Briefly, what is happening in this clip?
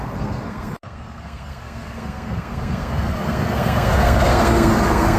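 Heavy trucks passing one after another on a highway, their engine and tyre noise swelling and fading with each pass.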